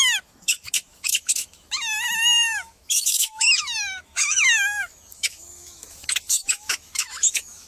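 Monkey giving a series of shrill, high squealing calls, each sliding sharply down in pitch, with short sharp chirps between them.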